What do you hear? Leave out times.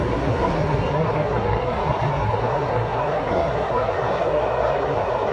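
Class 56 diesel locomotive 56105 hauling a train of log-laden timber wagons past.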